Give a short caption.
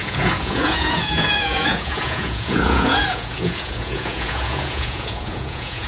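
Water splashing steadily as a pig pen is washed out.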